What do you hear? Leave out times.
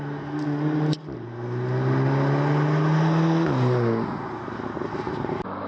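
Turbocharged VW Group hot hatches with iPE aftermarket exhausts accelerating hard past. The exhaust note climbs in pitch through each gear and drops sharply at the upshifts, over several runs, with a short crack at some shifts.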